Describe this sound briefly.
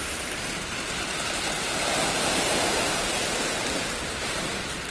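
Crumpled plastic sheeting crinkling and rustling as a body moves in it, a dense crackle that swells and fades.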